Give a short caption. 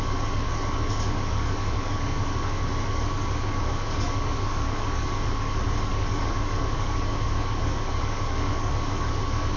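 A machine running with a steady low hum, a constant thin whine and an even rush of noise.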